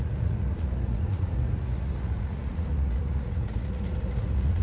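Scania N230UD double-decker bus's five-cylinder diesel engine running under way, heard from inside the passenger cabin as a steady low rumble that grows a little stronger in the second half.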